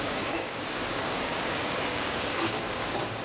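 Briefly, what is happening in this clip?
Automatic PET cylinder lid gluing machine running: a steady mechanical noise with scattered sharp clicks and knocks.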